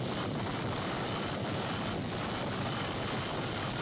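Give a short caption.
Steady loud rush of wind over the microphone and road noise from a vehicle travelling at about 50 km/h, with a faint steady high whine and a few brief dips.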